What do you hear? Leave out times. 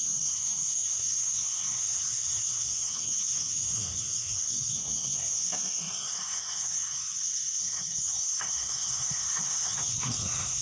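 A steady high-pitched buzzing hiss, the loudest sound throughout, over the low hum of a backhoe loader's diesel engine working at a distance.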